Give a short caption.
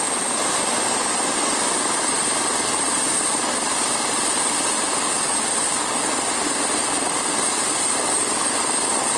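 MBB-BK117C2 (EC145) helicopter's twin turboshaft engines and rotor running steadily on the ground: a continuous rush with a high turbine whine.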